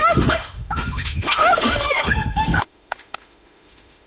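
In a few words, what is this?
turkey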